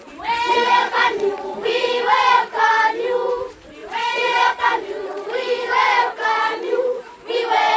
Damba Primary School, Binga, Zimbabwe - We welcome you...
…we are witnessing an award ceremony at Damba Primary School, a village in the bushland near Manjolo… the village and guest are gathered under the largest tree in the school ground… pupils are marching into the round in a long line welcoming all singing …